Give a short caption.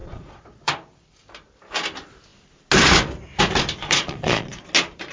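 Bolt cutters cutting steel chain: a few sharp snaps as links are cut.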